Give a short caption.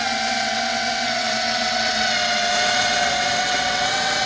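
Airblade ZMR150 mini racing quadcopter's brushless motors and propellers whining, picked up by its onboard camera.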